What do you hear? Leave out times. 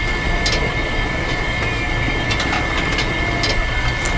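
A small electric motor running with a steady high-pitched whine, with liquid trickling and dripping into a small metal bucket and scattered light clicks.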